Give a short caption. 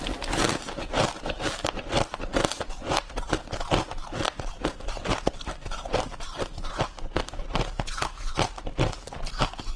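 A person biting and chewing packed crushed ice: a dense, continuous run of crisp crunches and crackles.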